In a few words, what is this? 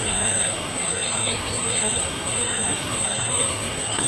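birds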